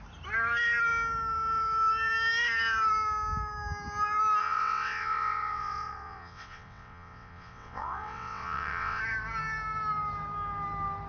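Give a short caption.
Two domestic cats yowling at each other in a territorial stand-off.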